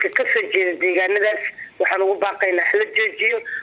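Speech only: a woman talking in Somali, the sound thin and narrow like a phone or radio line.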